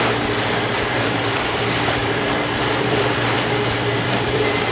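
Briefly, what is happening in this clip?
Outboard motor on an aluminium boat running steadily at speed, a constant hum, with water rushing and spraying off the hull and transom.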